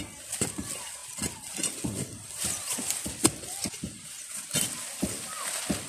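Metal digging rod jabbing and scraping into gravelly soil and dry brush: irregular scrapes, crunches and clicks, with a sharp knock a little before three and a half seconds in.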